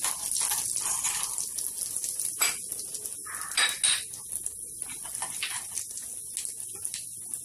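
A metal spoon stirs a small pan of tadka over a gas flame, clinking and scraping against the pan in scattered short clicks, the loudest about four seconds in. The tadka is ghee with cumin seeds and red chilli powder, sizzling faintly underneath.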